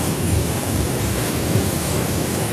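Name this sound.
ocean waves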